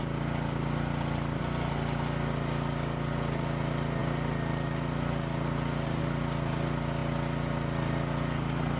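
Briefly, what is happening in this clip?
The small gasoline engine of a log splitter runs steadily at working speed.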